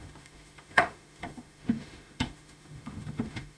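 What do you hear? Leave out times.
Screw with a washer being driven by hand into a chipboard board with a screwdriver.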